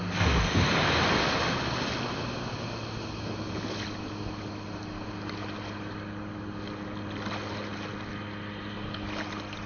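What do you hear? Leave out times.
The snowmobile engine and propeller of a homebuilt ultralight seaplane running hard for takeoff.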